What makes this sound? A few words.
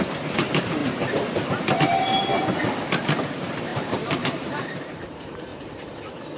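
miniature train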